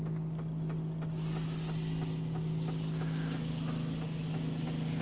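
PDQ LaserWash 4000 touchless car wash heard from inside the car: a steady low machine hum, joined about one and a half seconds in by the hiss of water spraying against the car.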